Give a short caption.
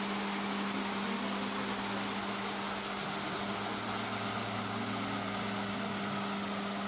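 Steady, fairly faint hiss of water falling as a curtain of droplets from a Tsunami water screen, with a steady low hum underneath.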